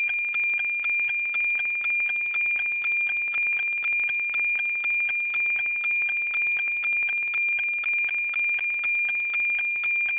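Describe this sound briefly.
NOAA-19 weather satellite's APT image signal, received on 137.1 MHz and played as audio: a steady, loud high-pitched tone over hiss, pulsing in an even tick-tock rhythm. Each tick marks an image line being sent, here being decoded into a weather picture.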